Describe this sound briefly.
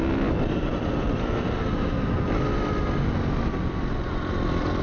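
Dirt bike engine running under way, its pitch climbing and dropping as the rider works the throttle and shifts, over a heavy low rush of wind on the microphone.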